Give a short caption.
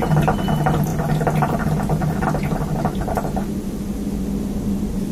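Hookah water bubbling as smoke is drawn through the hose.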